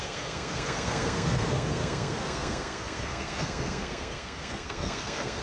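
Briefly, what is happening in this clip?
Small Mediterranean Sea waves washing in over a sandy shallow and against a rock jetty.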